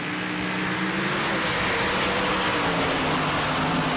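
Drag racing car engine running loud, getting louder over the first two seconds, its engine note holding steady and then sagging slightly.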